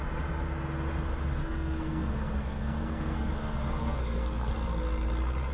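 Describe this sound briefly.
Cat hydraulic excavator's diesel engine running under load, heard from inside the cab.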